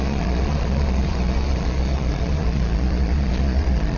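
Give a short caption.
A Canadian Pacific GE ES44AC diesel locomotive passing close by with a deep, steady rumble.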